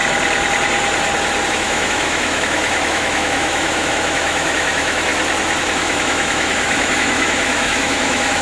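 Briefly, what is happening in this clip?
Band sawmill running steadily: a continuous machine drone with a couple of high, steady whining tones, no change in speed or load.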